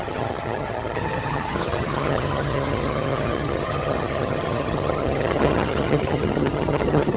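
A vehicle's engine running steadily while driving along a road. Gusts of wind buffet the microphone in the second half.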